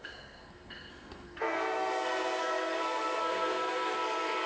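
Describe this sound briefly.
MARC commuter train's locomotive horn sounding long, long, short, long, the last blast held longest: the warning signal for a grade crossing.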